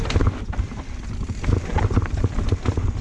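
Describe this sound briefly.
Santa Cruz Blur mountain bike rolling fast down dirt singletrack, with wind buffeting the action camera's microphone. Tyre noise and a steady stream of short clicks and knocks from the bike as it rattles over roots and rocks.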